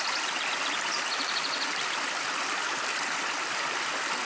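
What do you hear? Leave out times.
Creek water running and splashing over rocks and a small log dam, a steady rushing.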